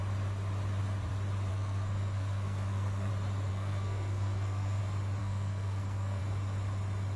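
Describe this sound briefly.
A steady mechanical drone.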